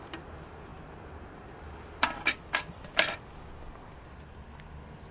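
Four sharp clinks of hard cookware being handled, close together about halfway through.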